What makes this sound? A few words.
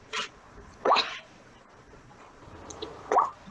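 water plops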